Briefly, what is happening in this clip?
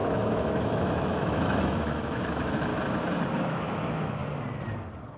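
Motorcycle engine running steadily under way, heard from on board with road and wind noise.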